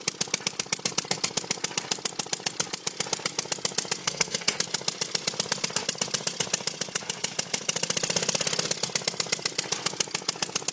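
Circa-1920 Merry Garden Auto Cultivator's two-horsepower, water-cooled two-stroke Evinrude engine running, firing as a rapid, even string of sharp pops. About seven and a half seconds in, the pops run together in a brief louder stretch.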